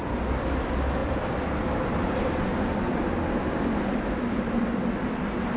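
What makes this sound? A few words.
traffic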